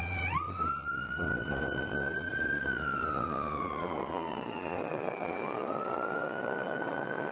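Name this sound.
siren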